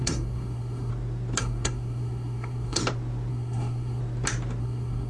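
Mains power push-button switch of a Radiotekhnika U-101 stereo amplifier pressed by hand several times, giving sharp mechanical clicks roughly every second, some of them doubled. The switch switches cleanly, so it works, and the fault lies in the worn contact between the front-panel key and the button's moving part.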